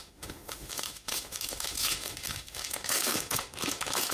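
Foil wrapper of a Topps baseball card pack being torn open and crinkled by hand, a run of sharp crackles that is loudest about three seconds in and again near the end.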